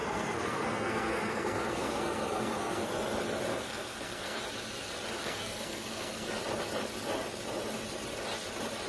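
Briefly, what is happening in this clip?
Brazing torch flame burning steadily while the copper liquid line is brazed (sweated) into the TX valve, a continuous rushing sound.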